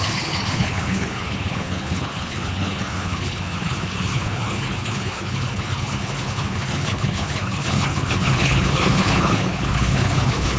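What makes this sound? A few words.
pickup truck engine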